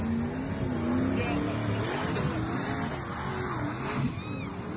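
Rock buggy engine revving hard in uneven, rising and falling surges as its tyres spin on a loose dirt climb, with a brief knock a little after four seconds in as the buggy tips over onto its side.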